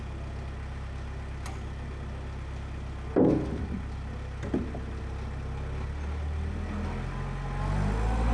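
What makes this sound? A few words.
wheel loader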